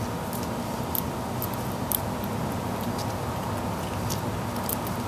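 A squirrel picking through and cracking black sunflower seeds on gravel: about half a dozen small, sharp clicks at irregular intervals over a steady background hiss.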